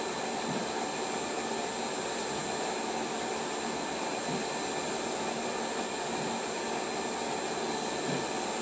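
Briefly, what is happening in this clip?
A Mirror-o-Matic mirror-making machine running steadily, a constant motor hum with a faint high whine, as its overarm strokes a polishing tool over a 33 cm glass mirror on the turning table. Faint soft ticks come now and then.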